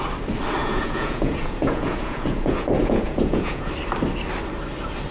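Felt-tip marker writing on a whiteboard: a run of short pen strokes, busiest between about two and four and a half seconds in.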